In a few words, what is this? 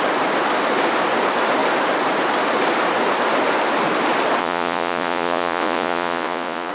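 stream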